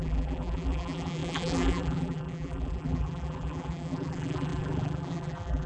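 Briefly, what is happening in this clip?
Road traffic.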